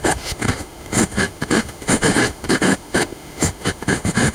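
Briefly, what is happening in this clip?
Fountain pen nib scratching faintly across lined paper while writing Korean handwriting, a quick, continuous run of short pen strokes.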